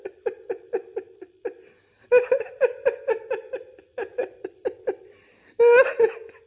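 A man laughing in rapid, high-pitched 'ha-ha' pulses, about five a second, in three runs with short pauses between.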